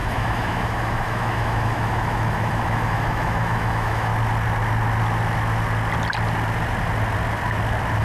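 Steady low hum under a faint hiss, with one small sharp click about six seconds in.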